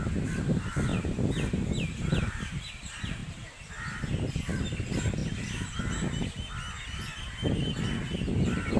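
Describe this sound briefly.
Crows cawing among a dense chorus of other birds calling.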